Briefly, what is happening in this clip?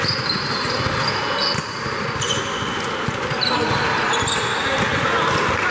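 Basketball game sounds on a hardwood gym court: sneakers squeaking again and again in short high chirps and a basketball bouncing, over steady background noise in a large hall.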